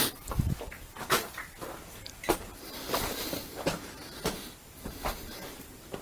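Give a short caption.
Footsteps crunching and scuffing over loose rock rubble at an uneven pace.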